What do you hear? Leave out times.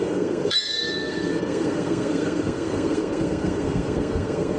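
Hand hammer striking a hot 5160 steel bar on an anvil.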